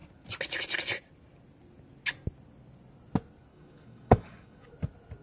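Small handling noises of a nail polish bottle and brush: a short rapid clatter about half a second in, then a few sharp single clicks, the loudest a little past four seconds.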